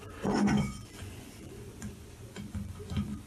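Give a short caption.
Small metal hardware being handled by hand while assembling a CNC router frame: light clicks and clinks of screws and washers against the frame parts.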